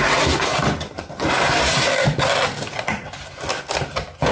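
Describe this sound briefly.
A small box being opened by hand: packaging and paper rustling and crinkling.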